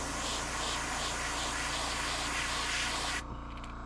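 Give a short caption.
Airbrush spraying paint onto a crankbait lure.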